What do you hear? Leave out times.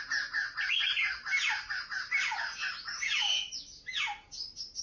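Red-whiskered bulbul singing in its cage.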